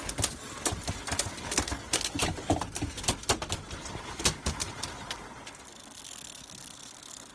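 A freshly landed yellowfin tuna thrashing on a boat's fibreglass deck: rapid, irregular knocks of its tail and body against the deck, over a low rumble. The knocks die away about five and a half seconds in, leaving a steadier, quieter noise.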